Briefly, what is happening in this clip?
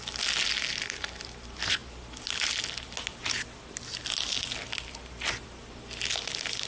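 Fingers pressing and poking into a jar of crunchy white slime packed with foam beads, giving bursts of crackling crunches with short pauses between presses.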